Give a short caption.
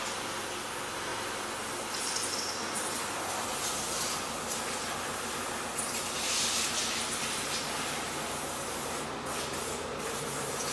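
Steady factory-floor machinery noise with a low hum, broken by three short bursts of hissing.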